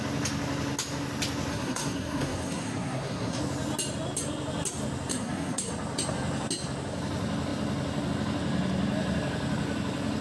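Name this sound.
clicking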